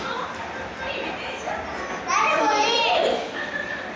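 Young children's voices at play, with a loud, high child's cry about two and a half seconds in that rises and falls in pitch for about a second.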